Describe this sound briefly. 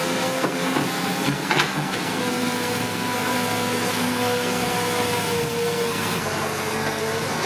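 Electric drive motors and gearboxes of a Huina RC excavator whining steadily as it works its boom and bucket and moves on its tracks, the whine dropping out and returning as the functions start and stop. There are a couple of sharp clicks.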